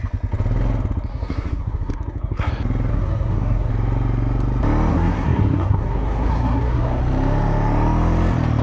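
ATV engine running at a fast even idle, then from about five seconds in the quad pulls away and its engine pitch rises and dips with the throttle as it drives along a dirt trail.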